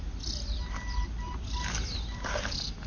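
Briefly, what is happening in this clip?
Radio-controlled crawler truck working slowly over loose stones and rock, with scattered faint clicks and crunches from its tyres on the gravel.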